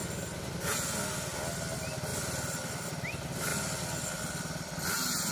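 Motorcycle engines idling together on a race start grid, a steady low, evenly pulsing engine sound with no revving.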